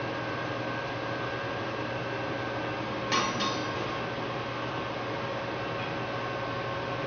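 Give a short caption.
Steady machine hum.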